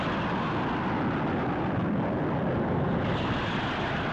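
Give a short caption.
Jet fighters flying past in a display flight: a loud, steady jet roar with a sweeping, swirling tone as the aircraft pass.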